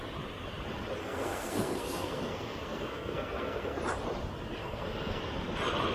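Steady rush of wind on the microphone and small waves breaking and washing up the sand at the water's edge, with a couple of faint clicks.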